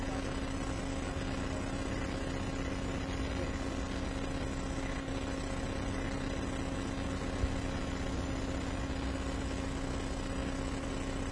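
Steady background hum and hiss with no speech, and a single short click about seven and a half seconds in.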